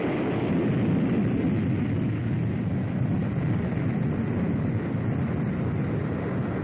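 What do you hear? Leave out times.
Boeing B-47 Stratojet jet bomber roaring on takeoff, with a faint high whine.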